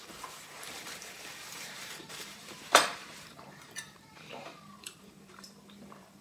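A single sharp clink of a fork or spoon against a plate about two and a half seconds in, followed by a few faint ticks of cutlery, over a quiet room background.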